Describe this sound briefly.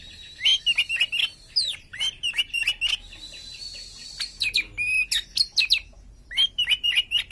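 Caged orange-headed thrush singing: a long, varied run of rapid chirps, whistled glides and chattering phrases, broken by short pauses.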